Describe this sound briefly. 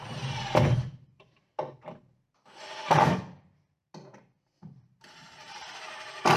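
Rough-cut lumber boards being shifted and fitted against a wooden stanchion frame: a series of wood scrapes and knocks, three of them ending in a sharp, loud knock.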